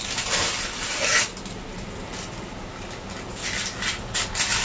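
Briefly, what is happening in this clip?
Scissors snipping through baking paper, trimming it around a tray, with the paper crinkling and rustling at each cut.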